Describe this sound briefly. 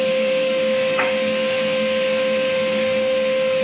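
12-inch combination planer-thicknesser with a helical cutter head running in thickness-planing mode, a steady machine hum with its dust extraction running.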